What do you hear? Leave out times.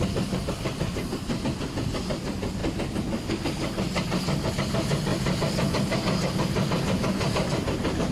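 1947 Baldwin Mikado steam locomotive.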